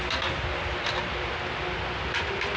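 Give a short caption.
Large plastic Lego bricks giving scattered light clicks and knocks, a dozen or so, as they are handled and pressed onto a model, over a steady low background hiss.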